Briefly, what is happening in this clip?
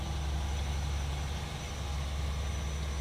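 Fishing boat's inboard diesel engine running with a steady low drone.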